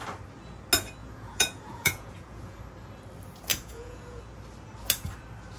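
Kitchen scissors snipping through sausage bread: about five short, sharp snips at uneven intervals.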